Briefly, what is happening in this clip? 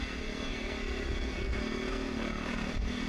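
Dirt bike engine running as it is ridden along a rocky trail, the revs rising and falling with the throttle all the way through. Heavy low wind rumble on the microphone lies under it.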